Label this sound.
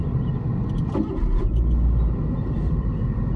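rumble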